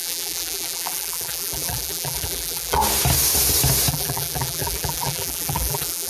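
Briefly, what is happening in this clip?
Butter sizzling in a hot nonstick frying pan as baguette slices fry in it.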